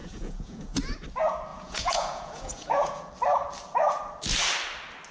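Dogs barking about four times, then a single loud gunshot near the end that echoes and fades away through the woods.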